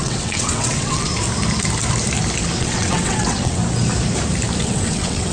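Ducks feeding on wet chopped fermented banana trunk, their bills pecking and dabbling in a scatter of small clicks and wet sounds over a steady low hum.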